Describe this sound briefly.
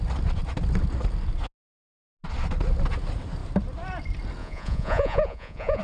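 Mountain bike riding down a rough dirt and rock trail.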